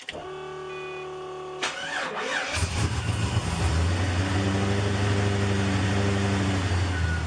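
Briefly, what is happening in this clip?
Cold start of an E85-fuelled, ProCharger-supercharged LS3 V8: a few short dash chime beeps as the key is switched on to prime the fuel system.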